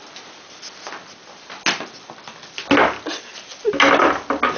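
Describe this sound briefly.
Old English Sheepdog nosing and pawing a lemon around a tile floor and against a wooden cabinet.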